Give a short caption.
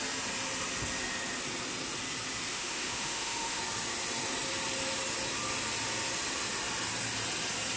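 Running factory machinery: a steady blower-like hiss with a low hum underneath.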